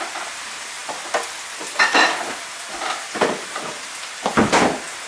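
Refrigerator door opened and shut and a glass beer bottle taken out: a handful of separate clinks and knocks, the sharpest about one and a half seconds in.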